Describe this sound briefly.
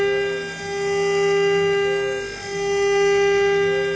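1.5 kW water-cooled CNC router spindle running at 24,000 RPM, its 6 mm end mill milling a round pocket in aluminium along a helical ramp.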